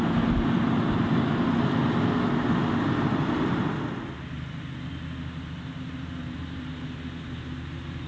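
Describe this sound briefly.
Farm tractor pulling a loaded silage trailer, its engine running steadily and growing louder as it approaches. It passes close by with a rush of tyre and trailer noise.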